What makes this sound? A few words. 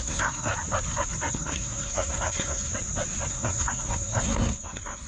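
dog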